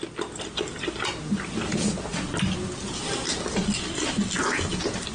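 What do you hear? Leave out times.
A person chewing a bite of tomahawk steak close to the microphone: irregular mouth sounds with many small clicks.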